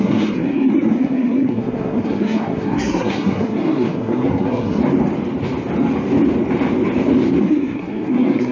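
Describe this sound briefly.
Moving passenger train heard from inside a coach: a steady rumble of steel wheels on the rails, with clickety-clack from the rail joints.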